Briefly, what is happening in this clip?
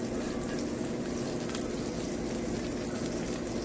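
Melted butter sizzling steadily in a frying pan around slices of bread toasting over a gas flame, with a steady low hum underneath.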